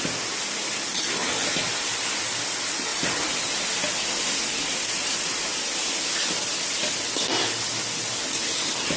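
Mixed vegetables sizzling as they dry-fry in an aluminium kadai with no water added, while a metal spatula stirs and scrapes through them. A few sharp clanks of the spatula on the pan stand out, the loudest about seven and a half seconds in.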